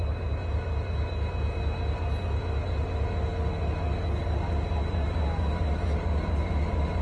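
Indian Railways diesel locomotive engine running as it moves slowly at a station, a rapid, steady low beat with thin, steady high whine tones above it.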